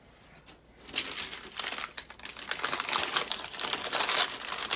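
Paper crinkling and rustling as a sticker sheet is handled, with dense crackling starting about a second in.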